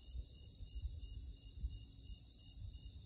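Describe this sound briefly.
Cicadas singing in a steady, unbroken high-pitched chorus. A low rumble runs beneath it.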